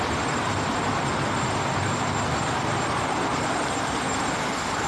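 Steady background ambience: an even hiss with a faint low hum and no distinct events.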